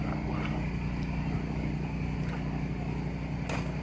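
Steady low motor hum, like an idling engine, with one sharp smack of a boxing glove landing about three-quarters of the way through.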